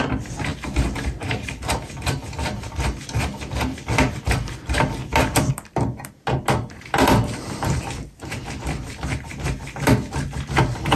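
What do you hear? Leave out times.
Screwdriver turning out the Torx screws of a desktop CPU cooler: a string of small, irregular metal clicks and ticks, with a few louder clicks.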